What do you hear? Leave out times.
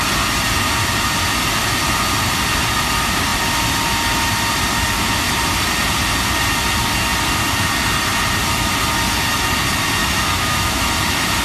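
Rolls-Royce Trent 895 turbofan on a Boeing 777 running steadily on the ground during an engine run. The engine noise stays even, with several high whining tones held at a constant pitch.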